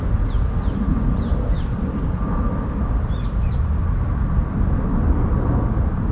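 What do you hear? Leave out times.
Wind buffeting the microphone as a steady low rumble.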